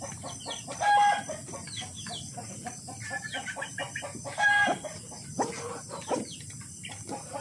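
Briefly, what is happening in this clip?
A flock of Kelso gamecocks and hens calling, with short repeated clucks scattered throughout and a rooster crowing now and then.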